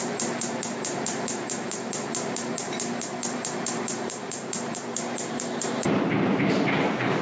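A rapid, even series of sharp clicks, about five a second, that stops abruptly about six seconds in, giving way to a rougher, noisier pulsing sound.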